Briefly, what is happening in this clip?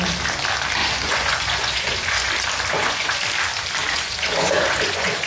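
Sev, strands of gram-flour batter, deep-frying in hot oil in a kadhai: a steady sizzle with fine crackling throughout.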